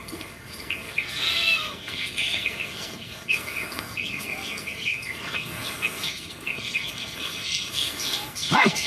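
Small birds chirping in the background throughout. About eight and a half seconds in comes a single short, sharp animal cry, the loudest sound, as the puppy and tabby kitten face off.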